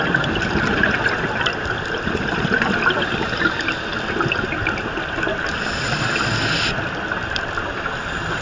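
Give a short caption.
Underwater scuba diving sound: a diver breathing through a regulator.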